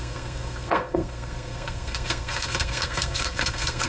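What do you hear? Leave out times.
A sharp knock.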